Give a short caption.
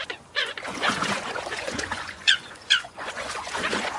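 American coots giving fighting calls: scattered sharp honking calls, a few of them loud.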